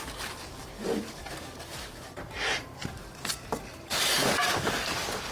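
Foam packing sheet and plastic wrap rustling and crinkling as flat-packed desk panels are handled in their carton, with small knocks of the boards. The rustling gets louder about three and a half seconds in.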